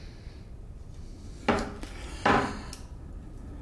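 Two short knocks, the second louder, a little under a second apart: handling noise from the long fibreglass antenna tube being moved and knocked on the workbench.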